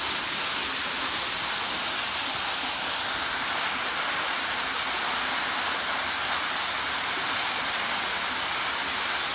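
A 12 m plunge waterfall pouring into its rocky pool: a steady, even, hissing rush of falling water.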